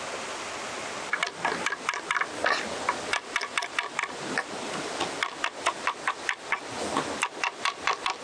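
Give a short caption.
Cleaver-style knife chopping tomatoes on a wooden cutting board.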